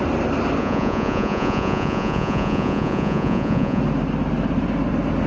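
Departing XPT diesel passenger train rolling past close by, its carriages clattering on the rails, then its rear power car going by with its engine running under power. A loud, steady drone with a low engine hum that firms up about halfway through.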